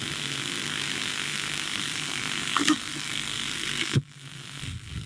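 Steady hiss with a low hum from the sound system and recording, cut off by a sharp click about three and a half seconds in, after which only a faint hum remains.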